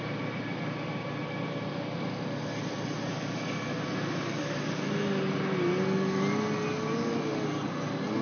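Electric Motrolfly 2820 brushless motor and Xoar 13x7 propeller of a 48-inch Extreme Flight Laser model aerobatic plane running under throttle while the plane hovers nose-up low over the ground. Its tone grows stronger from about halfway through and wavers up and down as the throttle is worked.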